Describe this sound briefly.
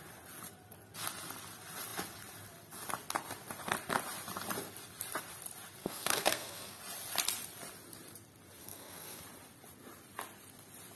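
Bubble wrap and plastic packing tape crinkling and crackling as hands pull a parcel's wrapping open, in irregular bursts of short sharp crackles.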